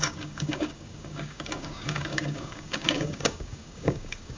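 A small screw being driven into a SmallRig metal camera cage with a hex key: a run of irregular light metal clicks and scrapes, the sharpest about four seconds in.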